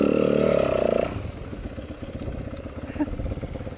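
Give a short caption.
Yamaha four-stroke single-cylinder dirt bike engine revving under throttle.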